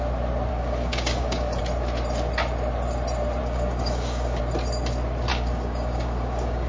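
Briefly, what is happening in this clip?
Steady hum of aquarium equipment, overlaid with scattered light clicks and taps as a hand works in the water of the tank.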